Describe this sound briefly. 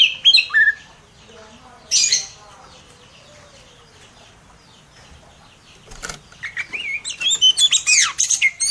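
Caged oriental magpie-robin (kacer) singing loudly in rapid, varied, high-pitched phrases.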